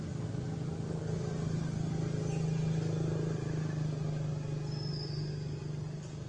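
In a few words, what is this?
vehicle engine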